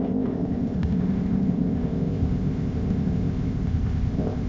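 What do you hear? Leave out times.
ATV engine running as the quad is ridden.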